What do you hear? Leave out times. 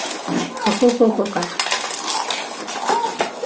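Stainless-steel plates clinking and scraping as potato chips are picked off them and eaten, with a run of sharp clicks and crunches.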